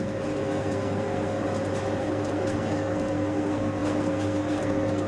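TGV Réseau power car's cooling fans and auxiliary equipment running with a steady hum and two steady whining tones.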